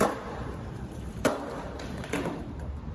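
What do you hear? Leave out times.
Skateboard wheels rolling on concrete with a steady low rumble, broken by a few sharp clacks of the board striking the ground.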